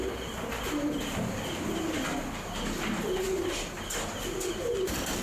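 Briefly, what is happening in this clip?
Domestic fancy pigeons cooing again and again in low, rolling phrases, with scattered light clicks.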